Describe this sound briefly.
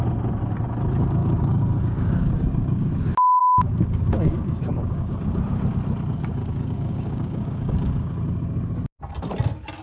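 A boat's outboard motor running steadily.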